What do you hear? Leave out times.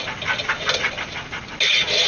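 Hacksaw blade cutting through a metal brake-pedal pushrod attachment clamped in a bench vise, in uneven back-and-forth strokes.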